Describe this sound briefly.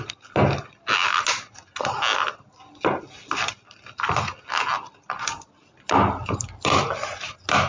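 Cooled sugar syrup mass being worked on a plate.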